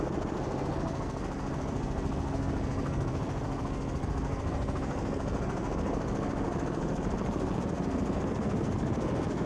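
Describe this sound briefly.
Helicopter rotor and engine running steadily, heard from aboard in flight: a fast low beat of the blades under a steady hum.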